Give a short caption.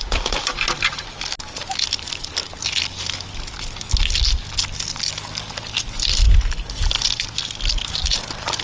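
Shells of boiled eggs being cracked and peeled by hand: a run of sharp crackles and small clicks.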